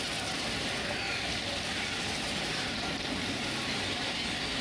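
Steady outdoor background noise: an even rumble and hiss with no distinct events standing out.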